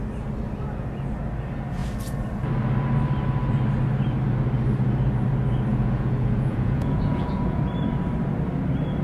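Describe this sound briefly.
Steady low engine drone of a large Stena Line ro-pax ferry under way.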